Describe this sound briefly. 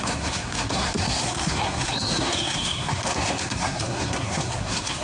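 Hoofbeats of a horse cantering on a sand arena: a run of soft, rhythmic strikes.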